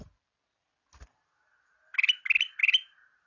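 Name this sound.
bulbul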